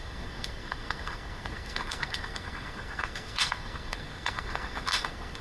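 Small flathead screwdriver scraping and ticking against a rubber key plunger and the plastic key socket of a white MacBook keyboard, pushing hard to work the plunger off. It makes faint scattered ticks, with two sharper clicks about three and a half and five seconds in.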